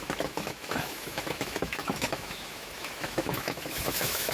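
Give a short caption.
Heavy rain falling, a dense, uneven patter of drops.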